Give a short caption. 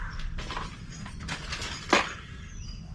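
Light handling noises of shotshell reloading gear on a bench: scattered clicks and rustles.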